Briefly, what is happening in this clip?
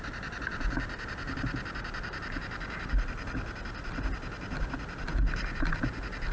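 SB7 spirit box radio sweeping through stations: a steady, fast-chopped hiss of white-noise static. A few soft low thumps.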